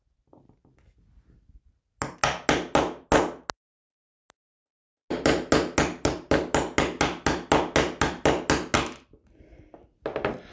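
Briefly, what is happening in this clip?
Small hammer tapping a 3/32-inch pin punch to drive the sear pin out of a Beretta Cheetah pistol frame resting on a bench block. A short run of sharp taps comes first.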